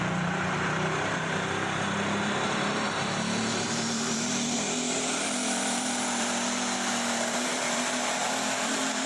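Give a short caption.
Turbocharged diesel engine of a Case light pro stock pulling tractor running hooked to the sled.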